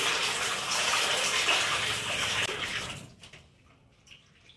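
Water running from a tap, dying away about three seconds in, followed by a few faint clicks.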